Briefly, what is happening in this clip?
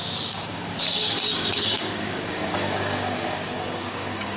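Light, irregular hammer taps on a steel sickle held on a small anvil block.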